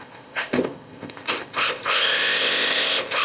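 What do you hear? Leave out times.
DeWalt cordless drill/driver driving screws into molly anchors in drywall.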